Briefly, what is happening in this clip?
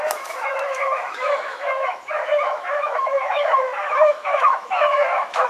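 A pack of rabbit hounds baying together, many overlapping voices in full cry, the sound of dogs running a rabbit's track.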